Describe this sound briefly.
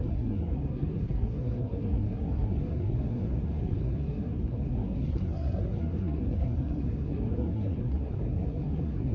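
Steady cabin noise of an Airbus A320-family airliner on approach: an even, low rumble of engines and airflow with a faint steady hum above it, heard inside the cabin.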